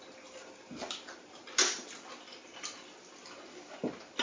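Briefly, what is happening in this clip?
Close-up eating sounds: irregular wet smacks, clicks and sucks of chewing and finger-licking, several sharper smacks standing out, with the odd knock of food or fingers against the plates.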